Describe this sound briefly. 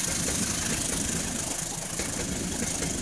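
KAI CC201 diesel-electric locomotive (GE U18C) approaching and passing close, hauling passenger coaches.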